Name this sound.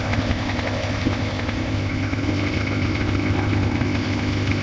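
backhoe engine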